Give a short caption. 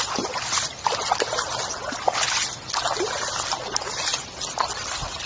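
Footsteps wading through ankle-deep floodwater in flip-flops, a splash with each step at a steady walking pace.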